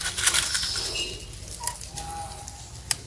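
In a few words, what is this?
rooster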